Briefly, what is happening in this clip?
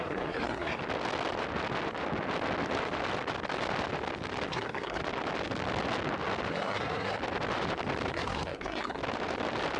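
Wind buffeting the microphone of a camera held out of a moving passenger coach's window, over the steady running noise of the train on the track.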